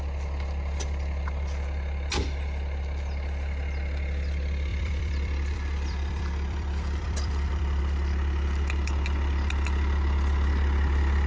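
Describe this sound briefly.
Engine of a compact farm vehicle pushing silage along a feed alley, running and changing speed with a wavering pitch.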